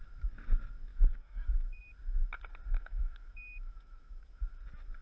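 Low, irregular thumps and rumble on a body-worn camera's microphone as its wearer walks through tall grass, with a few short high beeps and some sharp ticks.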